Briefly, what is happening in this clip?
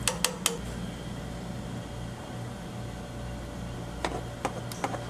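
Metal pans and utensils clattering and scraping at a snack-stall cooking station, over a steady low hum.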